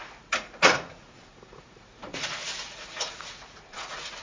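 Rotary phone handset hung up in its cradle with a sharp plastic clack about half a second in, then scraping and knocking of things being handled and shifted at a desk.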